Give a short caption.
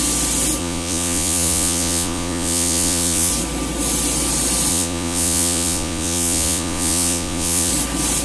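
Airbrush spraying light tack coats of 2K clear in a run of short hissing bursts, over the steady rush of a paint booth's exhaust fan.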